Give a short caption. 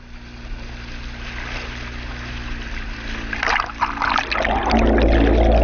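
Propeller wash behind a running Evinrude E-TEC two-stroke outboard, a rush of churning water heard through a submerged camera housing.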